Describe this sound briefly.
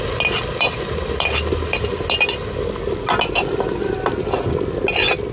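Metal spoon and ladle against an aluminium pressure cooker and a frying pan.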